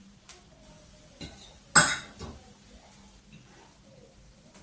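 A fork clinks and knocks against a frying pan and plate as fried syrniki are lifted out of the pan. There are a few light clicks and one much louder knock about two seconds in.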